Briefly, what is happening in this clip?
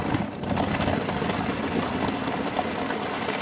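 Garbage disposal used as an apple scratter, its motor running steadily and grinding apples into pomace.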